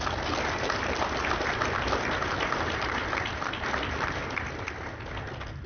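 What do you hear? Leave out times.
Audience applauding.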